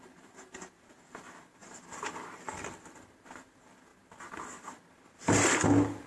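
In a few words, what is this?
shoebox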